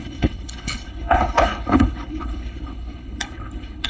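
A metal spoon tapping three times against the rim of a small glass bowl in quick succession, knocking chili flakes off. Two faint clicks follow near the end.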